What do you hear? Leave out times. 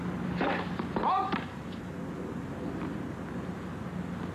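Tennis arena ambience.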